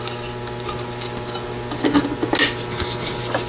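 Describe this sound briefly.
Light handling noises of work on small wiring and parts.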